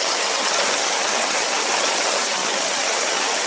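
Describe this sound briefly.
Shallow river rapids rushing steadily over rocks: a constant, even wash of white water.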